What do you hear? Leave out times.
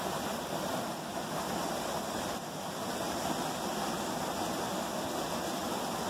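Small waterfall cascading between boulders into a creek, a steady rushing of falling water.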